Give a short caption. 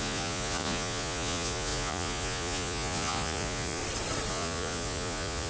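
Boondi, small drops of gram-flour batter, frying in hot sunflower oil: a steady sizzle with occasional clicks.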